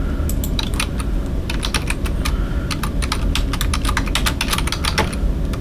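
Typing on a computer keyboard while entering a username and password into a login form. A short burst of keystrokes about half a second in, a pause, then a longer run of quick keystrokes that stops shortly before the end.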